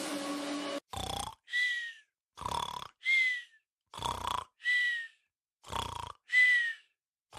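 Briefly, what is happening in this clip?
Snore-and-whistle sound.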